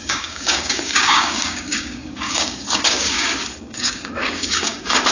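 Water splashing onto a stone-tiled floor around a toilet's base, in uneven surges with sharp spatters.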